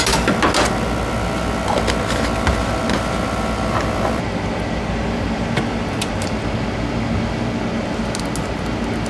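Light clicks and taps of glass slides and small lab items handled on a stainless-steel bench, bunched in the first second with a few more up to about three seconds in, over a steady low hum.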